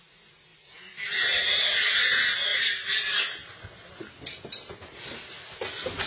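A loud, harsh animal cry lasting about two seconds, from a tiger attacking a wild boar. A few sharp clicks follow about four seconds in.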